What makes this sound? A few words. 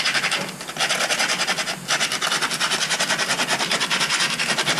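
sandpaper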